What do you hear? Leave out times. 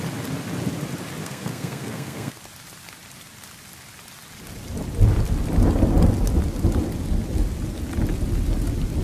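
Thunderstorm: steady rain with rolling thunder.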